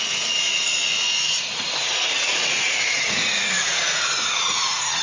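Corded circular saw cutting through a 2x4 with a steady high whine. About a second and a half in the cut ends and the trigger is released, and the blade's whine falls steadily in pitch as it spins down.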